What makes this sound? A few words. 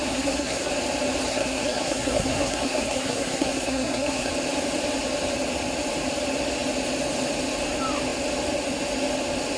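steam locomotive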